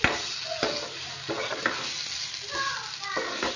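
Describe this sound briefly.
Fiddlehead fern greens (dhekia) sizzling in oil as they are stir-fried in a non-stick kadai. A steel spatula scrapes and knocks against the pan several times.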